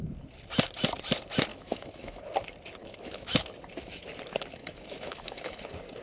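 Footsteps through dry grass and fallen leaves, with irregular crackling clicks and rustles of brush and twigs underfoot.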